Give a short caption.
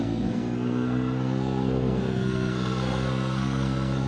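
Jawa motorcycle engine held at high revs during a burnout, its rear tyre spinning on grass and dirt. The note is steady and loud, wavering a little in pitch.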